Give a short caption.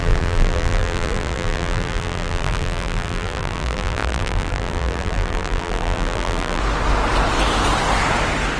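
Traffic on wet roads: a steady hiss under a low rumble.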